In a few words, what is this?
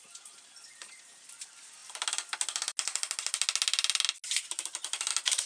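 table saw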